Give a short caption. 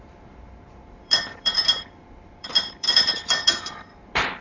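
A metal hand grater clinking against the rim of a glass mixing bowl as a processed cheese cube is grated into it. Short, ringing clinks come in bunches.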